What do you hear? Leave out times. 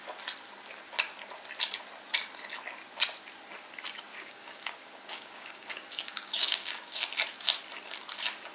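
Close-miked eating of fried fish and rice by hand: wet, smacking chewing with many quick mouth clicks.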